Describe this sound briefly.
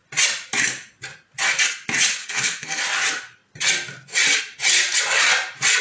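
A utensil scraping and knocking against a cooking pot in quick, repeated strokes as food is scooped out onto a wooden board to cool.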